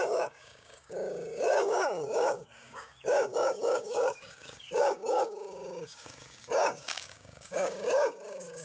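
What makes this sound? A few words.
dog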